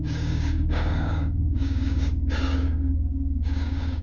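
A person breathing heavily and quickly, each breath a short airy rush about every half second, over a low, steady drone that begins just as the breathing continues.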